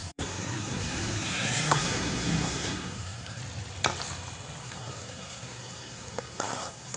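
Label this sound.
sizzling curry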